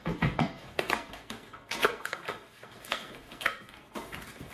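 Cardboard box being handled and opened: a run of irregular knocks, taps and scrapes as it is turned over and its end flap is pulled open.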